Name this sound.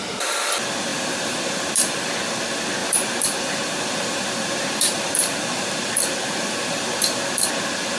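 kitchen noise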